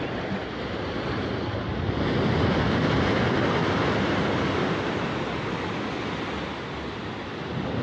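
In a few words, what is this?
ocean waves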